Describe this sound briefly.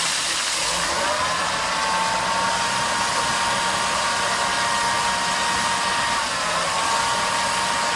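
Concrete mixer truck's diesel engine running steadily.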